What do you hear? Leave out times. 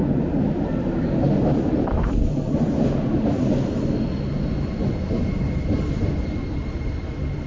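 Toei Oedo Line linear-motor subway train pulling into the platform and braking to a stop: a loud rumble that eases as it slows.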